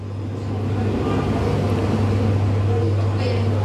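Steady low rumble of a vehicle, growing louder about half a second in and then holding level.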